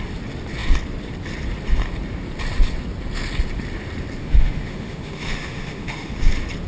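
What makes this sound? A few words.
footsteps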